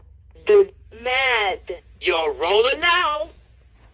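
LeapFrog Think & Go Phonics toy's recorded voice speaking through its small speaker in several short phrases, ending about half a second before the end.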